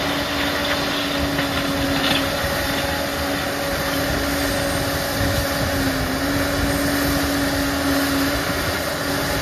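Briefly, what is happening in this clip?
Liebherr PR 746 crawler dozer working.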